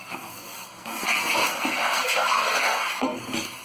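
Water splashing and sloshing inside a 3,000-litre water tank, starting about a second in, with a single knock near the three-second mark.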